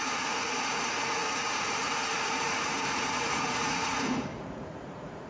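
A loud motor-driven machine runs steadily with a hiss and a whine, then cuts off suddenly about four seconds in.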